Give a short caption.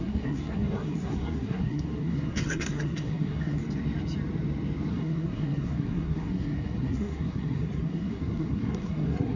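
Steady cabin noise of a Boeing 737 taxiing, its jet engines at low thrust giving an even low rumble, with faint voices in the background.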